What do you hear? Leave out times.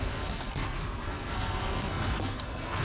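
Boxing gloves punching a hanging heavy bag.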